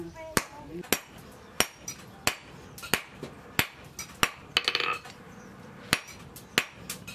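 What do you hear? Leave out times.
Hand hammer forging a red-hot axe head held in tongs on a steel post anvil.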